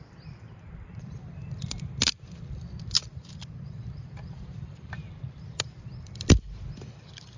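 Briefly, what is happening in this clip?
Outdoor ambience with birds chirping.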